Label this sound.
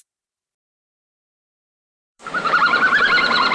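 red panda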